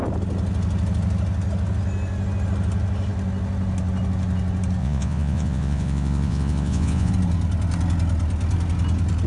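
Dune buggy's air-cooled engine running at steady revs while driving over sand, heard from on board; the pitch drops slightly about seven seconds in.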